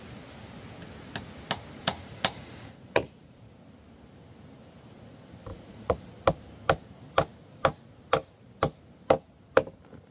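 Hammer blows driving nails into wooden floor framing: a quick run of about five strikes, then after a pause a steady run of about nine more, roughly two a second.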